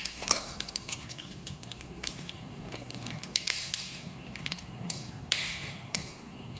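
Paper and plastic scraps from a smashed phone crumpled and crushed in the hand, crackling in short irregular bursts with sharp clicks.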